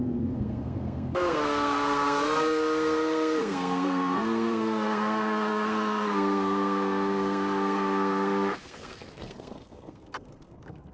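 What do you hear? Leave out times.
Jet ski engine running, its pitch dipping and rising again with the throttle.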